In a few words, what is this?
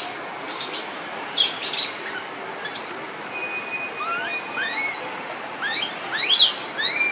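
animal calls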